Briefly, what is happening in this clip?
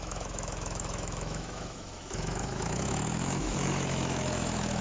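Mahindra 275 tractor's three-cylinder diesel engine revving hard under load as it strains to pull its rear wheel and a loaded sand trailer out of deep sand.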